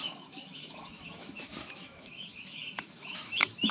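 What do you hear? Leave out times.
A few sharp metallic clicks and taps from the feeler gauge and tools at a motorcycle cylinder head's valve adjuster as the intake valve clearance is set.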